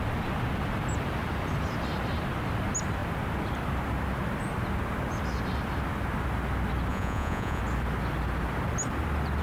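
Steady outdoor background rumble and hiss, with a few faint, short, high-pitched songbird chirps scattered through it.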